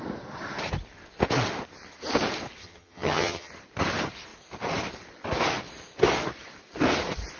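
Footsteps crunching through snow at a steady walking pace, a little more than one step a second, beginning about half a second in.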